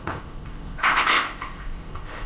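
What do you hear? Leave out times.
Trading card packs and their cardboard box handled and opened by hand: wrapper crinkling and tearing, with scattered sharp clicks and taps of cardboard and packs on the counter. The crinkling thickens in the later part.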